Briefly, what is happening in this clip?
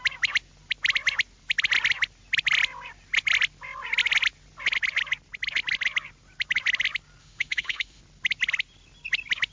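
Loud recorded game-bird calls: short, sharp notes repeated rapidly and overlapping with hardly a break, a lure track for calling quail or partridge-type birds.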